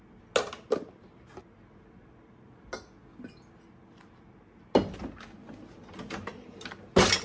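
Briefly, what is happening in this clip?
Kitchen utensils and glassware clicking and knocking on a countertop.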